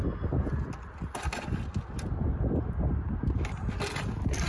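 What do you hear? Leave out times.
Low, uneven rumble of wind on a phone microphone, with irregular crunches and knocks of footsteps on gravel and the phone being handled.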